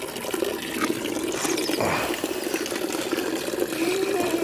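Water pouring in a steady stream from a drinking fountain's metal spout and splashing.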